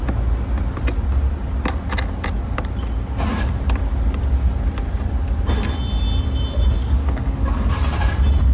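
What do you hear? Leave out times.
Scattered light clicks and brief scrapes of a hand screwdriver backing a screw out of a car's plastic dashboard trim, and of the loose screw being handled, over a steady low rumble.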